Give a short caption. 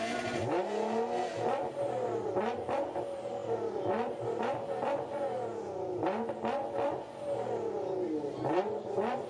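Nissan GT-R's twin-turbo V6 revved in place again and again, its pitch rising and falling with each blip, with frequent sharp crackles between revs.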